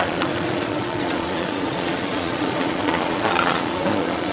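Steady mechanical hum with a constant low tone in the workshop, over which come a few light metallic clicks and a brief rattle as aluminium wing ribs and brackets are handled and Clecoed to the spar.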